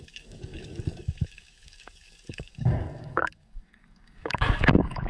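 Water gurgling and sloshing around an underwater action camera in irregular bursts. The loudest splashing comes near the end, as the camera breaks the surface.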